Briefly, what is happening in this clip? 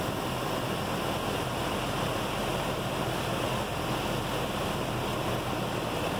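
Cabin noise in a Piper PA-28-161 Warrior gliding with the throttle at idle: a steady rush of air over the airframe with the idling four-cylinder Lycoming engine droning low beneath it.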